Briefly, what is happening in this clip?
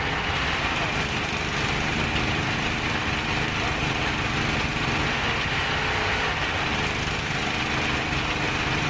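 Small stationary engine that powers a traditional oil-well drilling rig, running steadily.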